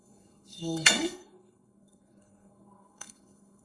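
A metal kitchen utensil clinks against a dish about a second in, overlapping a short voice sound. A lighter single click follows at about three seconds.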